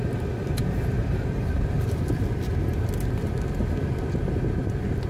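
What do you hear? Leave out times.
In-cabin noise of a car driving on a gravel dirt track: a steady low rumble of tyres and engine, with scattered small sharp clicks.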